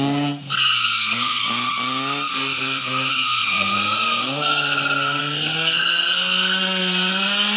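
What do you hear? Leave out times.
Car drifting in circles: tyres squealing continuously on concrete while the engine is revved hard, its revs climbing and falling again and again.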